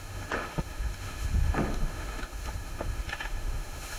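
Latch on the hinged side hatch of an enclosed car trailer being released and the hatch swung up: a sharp click about half a second in and a softer one just after, then low rumbling.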